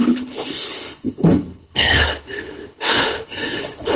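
A man breathing hard and gasping, winded from exercise, as he drinks water: a loud sharp gasp about one and a half seconds in, then heavy breaths about once a second.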